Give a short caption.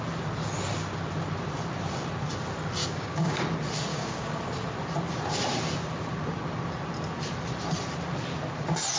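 Steady low hum of running print-shop machinery.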